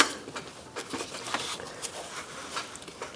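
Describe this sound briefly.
Gloved hands handling a plastic fitting and an A/C line: a scatter of light clicks and knocks as the parts are worked into place.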